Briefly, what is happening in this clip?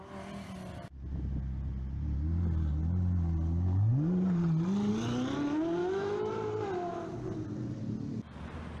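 Supercar engines revving hard as the cars accelerate past, in a run of short clips. The engine note climbs steeply in long rising sweeps.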